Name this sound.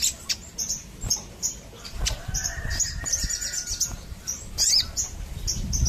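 sunbird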